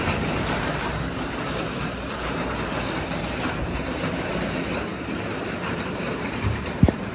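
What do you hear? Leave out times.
Steady background rumble and hum.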